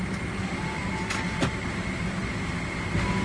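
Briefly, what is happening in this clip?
Steady cabin noise of a Boeing 777-300ER airliner: the air-conditioning rushes with a constant faint high whine.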